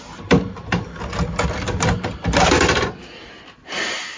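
Clicks and clatter of a VCR being stopped and a VHS cassette handled and ejected. The clatter is loudest about two and a half seconds in, and a short hiss follows near the end.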